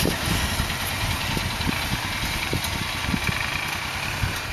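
ATV engine running at low speed with an uneven low rumble, growing fainter as the quad moves off along the dirt trail.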